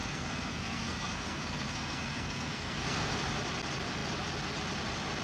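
Diesel engine of a Sakai tandem asphalt roller running steadily at close range as it compacts fresh asphalt, a deep continuous rumble that swells slightly about two and a half seconds in.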